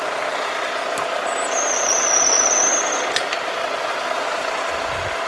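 Machine spindle running steadily as a 1/4-inch twist drill cuts deep into steel under power feed. A high squeal from the bit in the cut starts a little under one and a half seconds in and lasts about a second and a half, followed by a sharp click.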